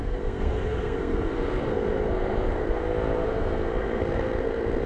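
Honda Sonic 150R's single-cylinder 150 cc engine running steadily while riding on the road, heard from the rider's seat with wind rumble on the microphone. The engine note dips and rises briefly about one and a half seconds in.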